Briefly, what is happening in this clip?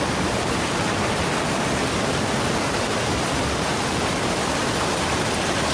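Steady rushing of fast-flowing muddy floodwater in a swollen, nearly overflowing river channel, with heavy rain falling.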